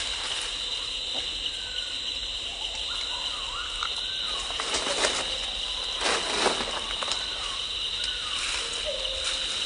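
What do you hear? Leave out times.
A steady, high-pitched insect chorus buzzes without a break through the forest. Faint short calls are heard now and then beneath it, along with a few brief rustling noises.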